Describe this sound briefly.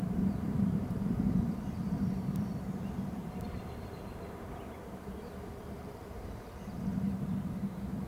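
Low, uneven rumble of wind buffeting an outdoor nest-camera microphone, rising and falling in strength. A few faint, short high-pitched bird calls come through now and then.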